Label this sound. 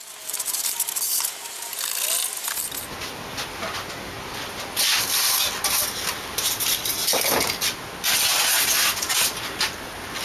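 foam scraping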